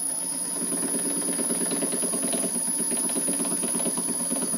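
Small model steam engine running with a rhythmic knock over a steady steam hiss. The knock is the piston striking water in the cylinder at each end of its stroke.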